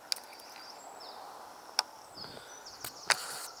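Small BFS baitcasting reel working: the spool whirs in short, high-pitched spells that slide in pitch, between several sharp clicks of the reel's mechanism. The loudest click comes a little after three seconds in.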